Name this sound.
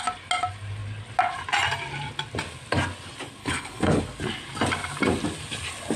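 stirring spatula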